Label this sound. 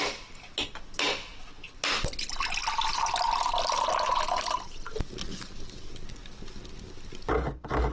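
food preparation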